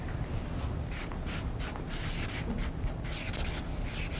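Marker writing on a flip-chart pad: a quick run of short scratchy strokes, starting about a second in.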